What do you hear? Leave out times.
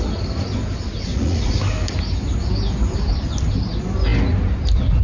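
Hands pressing, scraping and handling gritty soil in a stone pot.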